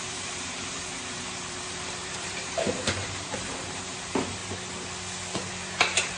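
Steady hiss with a low hum, broken by a handful of short sharp knocks or clinks from about two and a half seconds in to about six seconds in.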